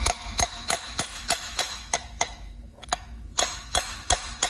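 Quick metallic hammer taps on the end of the crankshaft of an Echo PB-770T two-stroke blower engine, about three a second with a brief pause near the middle. The taps are driving the crank through to split the crankcase halves apart.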